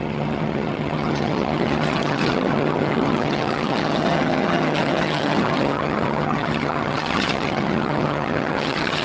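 Sea water washing and splashing, a steady rush that swells to its loudest about halfway, with a few sharper splashes in the second half.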